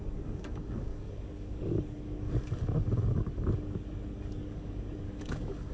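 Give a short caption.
Steady low rumble of wind and water around a small fishing boat, with a steady hum and scattered knocks and rustles as a landing net and a flathead are handled on the carpeted deck.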